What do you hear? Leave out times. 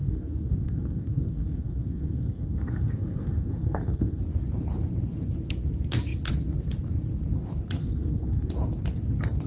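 A small, newly caught campfire of twigs and kindling crackling.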